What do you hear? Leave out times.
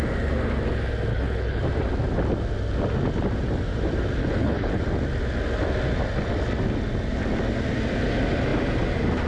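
Yamaha TDM900's parallel-twin engine running steadily as the motorcycle is ridden through curves, with wind noise on the microphone.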